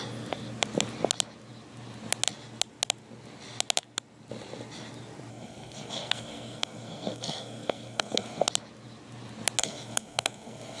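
Bulldog snoring in its sleep: soft breathy stretches broken by short, sharp clicks that come in quick clusters of two to four.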